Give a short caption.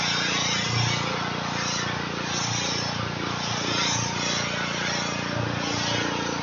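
Pressure washer running steadily: an engine drone under the hiss of the high-pressure water jet hitting the wall.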